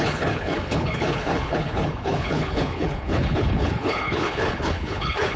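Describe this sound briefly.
Narrow-gauge 2-8-2 steam locomotive No. 190 chuffing in a quick, steady rhythm of exhaust beats with hissing steam as it pulls its passenger train away.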